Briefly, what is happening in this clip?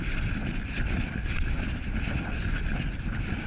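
Steady rolling rumble with wind buffeting the microphone and a few small knocks, as the camera mount moves along a trail.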